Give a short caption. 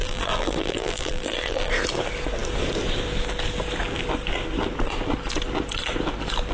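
A person chewing and biting food close to a lapel microphone, with many sharp crunches and wet clicks throughout. A faint steady hum sits underneath.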